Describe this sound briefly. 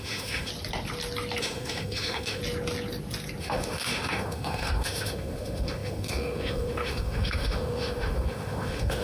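Javelinas (collared peccaries) faintly crunching and chewing birdseed, heard as scattered small crunches and clicks over a faint steady hum.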